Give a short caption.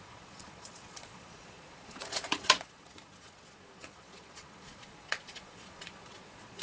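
Light handling of a die-cut cardstock piece on a grooved scoring board.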